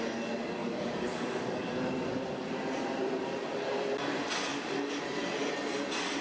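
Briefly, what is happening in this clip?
Moving freight train heard from aboard one of its cars: a loud, steady rattle and rumble of wheels on rail, with frequent metallic clanks.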